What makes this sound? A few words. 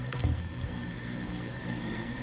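playing cards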